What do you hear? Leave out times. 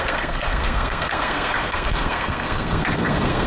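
Rain falling.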